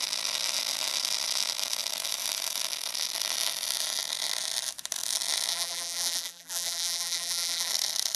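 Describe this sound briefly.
MIG welding arc in spray-arc transfer on steel plate: a steady, hot hiss.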